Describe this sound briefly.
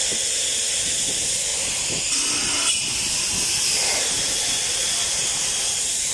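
Steady loud hiss of ship engine-room background noise from ventilation and machinery, with a few faint knocks and a brief squeak as a fuel valve body is handled and wiped in a copper-jawed vise.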